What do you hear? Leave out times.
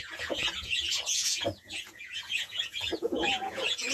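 A flock of barred hens clucking in a coop, their short calls mixed with many quick taps and rustles as they peck and jostle.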